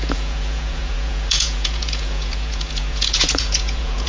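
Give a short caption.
Computer keyboard keys being typed in short bursts.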